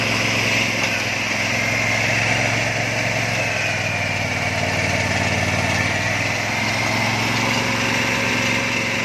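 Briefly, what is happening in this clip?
Small petrol engine of a Stanley hydraulic power pack running steadily and driving the hydraulic circuit of a Platipus anchor driving tool.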